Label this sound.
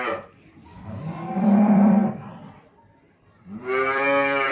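calf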